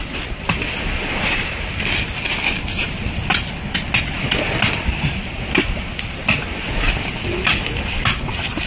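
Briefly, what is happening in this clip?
Wood being chopped with a blade.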